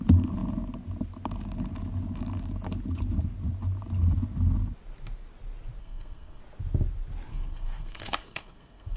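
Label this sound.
RC parts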